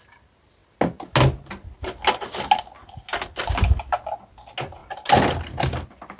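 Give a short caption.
Scrap electrical appliances being handled and their flexes cut with hand cutters: irregular clicks, snips and rattling plastic clatter, with several louder clatters and a few dull thumps.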